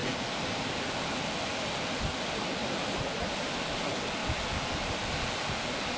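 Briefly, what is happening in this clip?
Large shop fan running, a steady, even rush of air.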